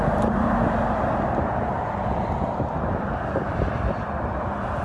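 Steady road traffic noise from cars and a lorry passing along a dual carriageway: a continuous wash of tyre and engine sound. A low engine drone stands out over the first two seconds as the lorry passes underneath.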